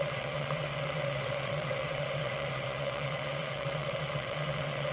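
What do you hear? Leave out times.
Steady rush of air over a Grob 103 glider's canopy, heard inside the cockpit in gliding flight, with a constant low hum beneath it.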